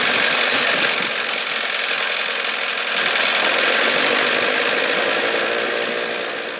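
1986 Johnson 15 hp two-stroke outboard motor running in a test barrel on its first run after sitting unused for a couple of years. It is loud and steady, drops in level about a second in, rises again about three seconds in, and fades out near the end.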